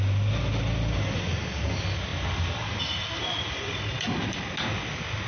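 A 150-bar electric high-pressure washer's motor hums loudly and steadily, then fades out about a second in. A steady hiss carries on after it, with a couple of sharp clicks near the end.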